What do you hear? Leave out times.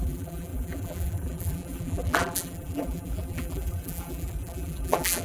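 Lit gas grill burners running with a steady low rumble, broken by a few sharp clicks and knocks.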